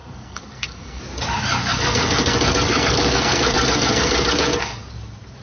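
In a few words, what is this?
diesel engine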